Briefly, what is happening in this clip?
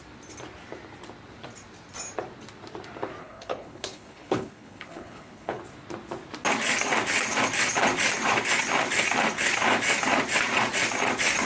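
Pigeon pull-cord hand chopper worked with repeated quick pulls, its blades spinning with a fast ratcheting whir and clatter as they chop tomato, onion, green chilli and ginger down toward a gravy-like paste.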